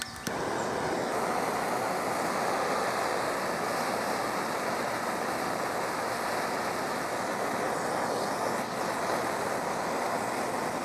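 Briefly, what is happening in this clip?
A few clicks.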